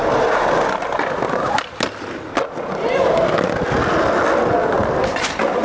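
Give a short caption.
Skateboard wheels rolling loudly over rough concrete, a continuous gritty roll broken by several sharp clacks of the board's tail and wheels hitting the ground.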